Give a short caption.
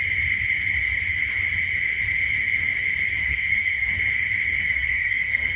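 Steady, unbroken chorus of crickets, one high trill, over a faint low rumble.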